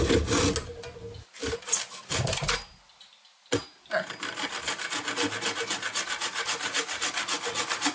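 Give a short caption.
Hand saw cutting through a wooden axe handle flush with the steel head, sawing off the old handle in quick back-and-forth strokes.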